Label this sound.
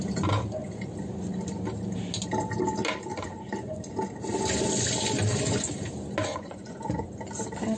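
water tap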